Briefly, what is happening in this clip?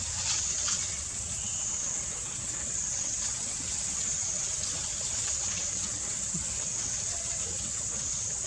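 Steady high-pitched outdoor hiss.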